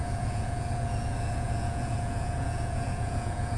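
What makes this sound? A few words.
machine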